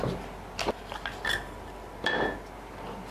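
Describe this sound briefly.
Hard plastic clicks and knocks as a Canon EOS Rebel T6 DSLR body, its caps and lenses are handled: a few sharp separate clicks, some with a brief ring.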